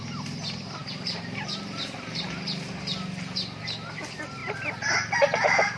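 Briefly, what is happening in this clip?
Backyard chickens clucking, with scattered short calls from hens and roosters.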